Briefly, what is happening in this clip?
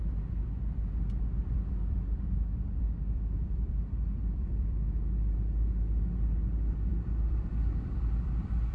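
Car driving, a steady low rumble of engine and tyre noise with swells of road noise now and then.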